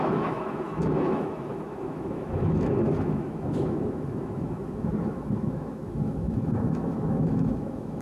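Close thunder: a sudden sharp crack from a nearby lightning strike, then a long rolling rumble that swells several times and slowly fades.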